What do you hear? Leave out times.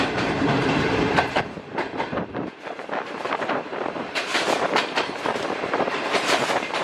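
Wheels of a moving passenger train clattering over the rail joints, heard from on board: a quick, uneven run of sharp clicks over a rumble.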